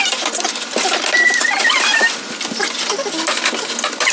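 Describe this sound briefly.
Rapid clicks and knocks of furniture panels and plastic brackets being handled during assembly, mixed with short high squeaks and chirps.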